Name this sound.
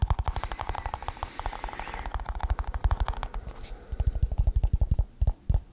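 snus box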